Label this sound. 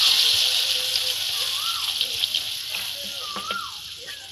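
sizzling pan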